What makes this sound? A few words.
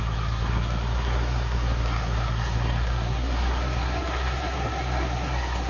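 tractor engine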